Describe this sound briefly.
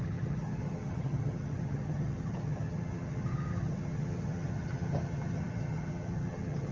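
Aquaponics system's pump running with a steady low hum.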